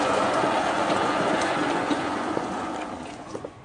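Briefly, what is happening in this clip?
Riding mower rolling over dry leaves and grass while being towed, its tyres crunching and its frame rattling.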